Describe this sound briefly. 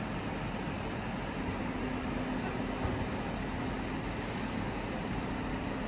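Crane engine running steadily: a constant mechanical drone with a steady hum held under it.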